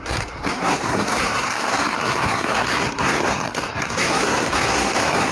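Plastic mailer bag being handled and opened by hand, crinkling and rustling in a dense, unbroken crackle.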